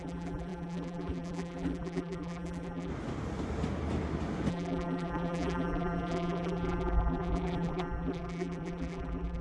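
GWR 'Castle' HST moving through the station with its Class 43 diesel power cars running, a steady low hum and rumble with a few clicks from the wheels. It grows louder about halfway through as the rear power car comes closer, then eases a little.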